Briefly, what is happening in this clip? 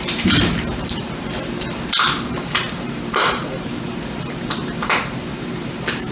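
Small wet smacks and clicks of a child eating and licking chocolate frosting off her fingers.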